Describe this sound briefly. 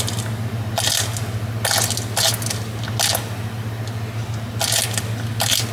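Bearded dragon chewing a live giant horned hissing cockroach, its jaws crushing the roach's hard shell: about thirteen crisp crunches at uneven intervals. A low steady hum runs underneath.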